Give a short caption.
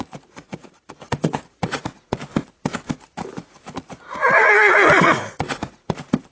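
Galloping horse hoof beats, a fast clip-clop rhythm in quick groups.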